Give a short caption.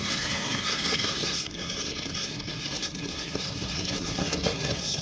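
Scale RC rock crawler climbing a granite crack: a low steady whir from its electric motor and gears, with its tyres scraping and scrabbling on the rock.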